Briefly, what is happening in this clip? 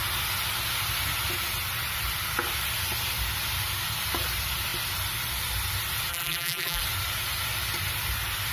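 Chicken pieces sizzling steadily in hot oil in a pan over a high flame, stirred with a spoon as they sear and give off their water.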